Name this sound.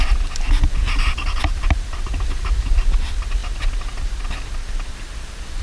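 dog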